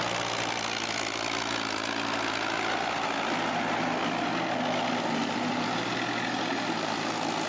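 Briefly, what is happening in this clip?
Kubota tractor's diesel engine running steadily under load while driving a rear rotary tiller through flooded paddy mud.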